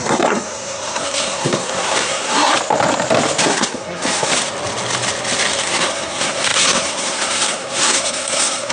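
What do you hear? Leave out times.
Hand-handling sounds of a cabin air filter change at the car's cowl: clear plastic wrapping crinkling and rustling, and scattered clicks and knocks of plastic cowl and filter parts.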